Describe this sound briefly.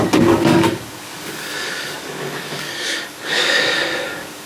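A few light knocks of a screwdriver and hands on a cassette deck's metal chassis while the bottom-plate screws are taken out.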